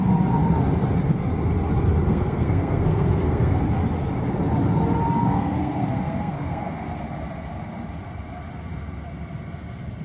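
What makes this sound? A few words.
tram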